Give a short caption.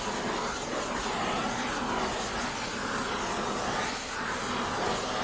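Hand-held gas torch burning with a steady hiss as its flame heats an aluminum Shovelhead cylinder head to about 500 degrees, so the head expands to take a new valve seat.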